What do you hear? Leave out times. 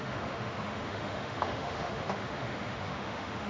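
Steady rush of wind and surf.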